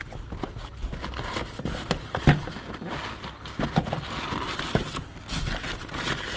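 Cardboard box flaps being pulled open and brown packing paper rustled and crumpled by hand, with scattered small taps and clicks; the rustling gets busier about halfway through.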